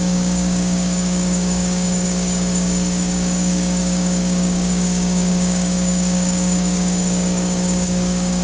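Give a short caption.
Steady electrical mains hum with a faint hiss underneath, at an unchanging level.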